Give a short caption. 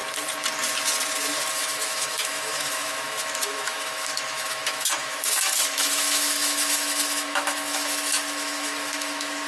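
Black denim jeans and string being handled and tied by hand on a plastic-covered table: scattered rustles and light clicks over a faint steady hum.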